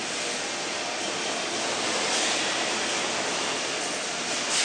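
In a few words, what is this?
factory machinery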